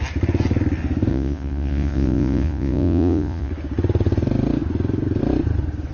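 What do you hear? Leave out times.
Yamaha TT-R230's four-stroke single-cylinder engine running under load.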